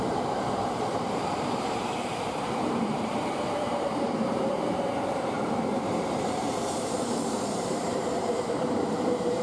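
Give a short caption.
E2-series Shinkansen bullet train running past at close range: a steady, loud rumble of wheels and running gear.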